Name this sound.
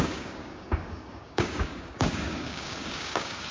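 fireworks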